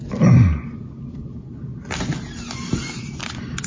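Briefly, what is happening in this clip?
Foil trading-card pack wrapper crinkling as it is torn open.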